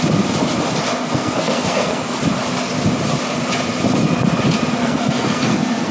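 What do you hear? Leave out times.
Heavy earthmoving and screening equipment running steadily: the diesel engines of a trommel screen and excavator hum at a constant pitch, while rock and dirt clatter and knock irregularly as material is dumped and screened.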